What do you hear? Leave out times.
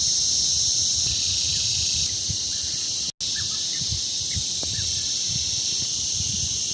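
Dense, steady chorus of insects shrilling high, with a few faint low rumbles.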